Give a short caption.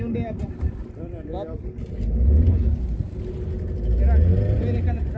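Outboard motor of a small boat running at idle, a steady hum under the scene.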